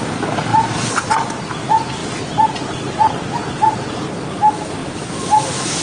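A bird calling a single short, clear note over and over, about one to two notes a second, with a sharp click about a second in.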